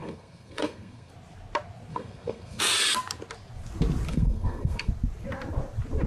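Two sharp clicks, then a power screwdriver runs in one short burst about two and a half seconds in, driving a screw into a motorcycle helmet's visor mechanism plate. After that comes a busy run of small plastic knocks and clicks as a red plastic part is pressed into the helmet's foam liner.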